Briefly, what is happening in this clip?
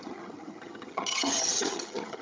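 Ratchet wrench turning the drive bolt of a hole punch so the punch cuts through sheet metal.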